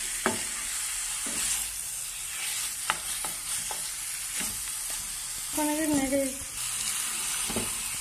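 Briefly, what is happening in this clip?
Masala-coated chicken and potato pieces sizzling in hot oil in a frying pan, stirred and turned with a wooden spatula that scrapes and knocks against the pan. This is the long dry-frying stage.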